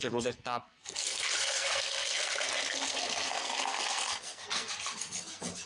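Water running steadily for about three seconds, starting about half a second in, followed by a few short scrapes near the end.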